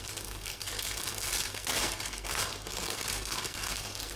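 Clear plastic poly bag holding plastic model-kit runners crinkling and crackling as hands handle it, with a sharper, louder crackle about two seconds in and another half a second later.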